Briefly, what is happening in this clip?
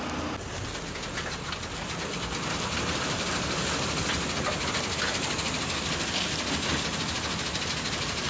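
New Holland Clayson combine harvester running steadily as it cuts and threshes wheat, its diesel engine and machinery making a continuous drone.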